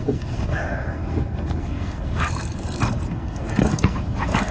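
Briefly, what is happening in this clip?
Akuma RCX 3000 spinning reel being wound in with a small fish on the line, giving scattered mechanical clicks and rattles.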